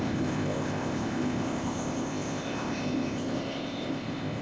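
A Stadler GTW articulated electric multiple unit rolling past close by and pulling away along the platform track: a steady rumble of wheels on rail with a low hum running through it.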